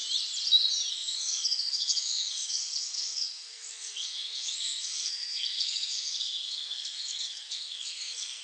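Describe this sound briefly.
Many songbirds singing at once in a dense, overlapping chorus of chirps, trills and whistled phrases, with no traffic or aircraft hum beneath it.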